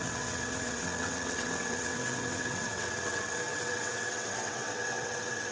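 Woodworking power machine running steadily with a constant high whine, its lower hum changing about two and a half seconds in.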